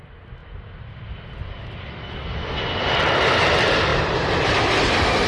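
Boeing 747 freighter's four jet engines at takeoff power as it climbs out: a deep rumble that grows much louder about two and a half seconds in, with a high fan whine that slowly falls in pitch.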